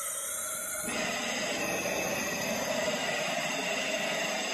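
Propane torch burning with compressed air blown into it: a steady rushing hiss that starts just after the air valve is opened and grows louder and fuller about half a second in, as the flame turns blue and concentrated.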